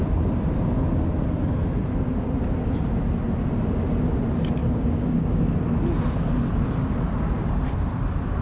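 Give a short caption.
Steady low rumble of distant traffic.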